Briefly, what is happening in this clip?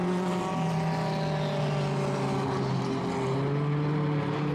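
Hornet-class race car engines running hard around a dirt oval, their pitch rising and falling over and over as the cars accelerate out of the turns and lift going in.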